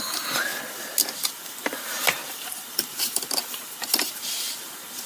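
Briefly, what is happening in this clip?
Scattered small clicks, clinks and rustles from hands working a battery-charger pigtail's wires and metal ring terminals onto a car battery terminal.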